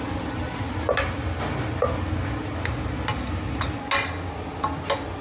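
Irregular clinks and knocks of kitchenware, about nine in all, two of them ringing briefly, over a steady low hum.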